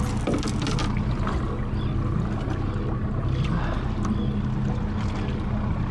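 Boat motor running steadily with a low hum, with a few sharp knocks about half a second and a second in.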